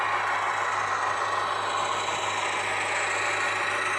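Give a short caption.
Sound decoder of a PIKO SM42 model diesel locomotive playing the diesel engine sound through the model's small speaker as it pulls its freight wagons past, with the running noise of the model's wheels on the track.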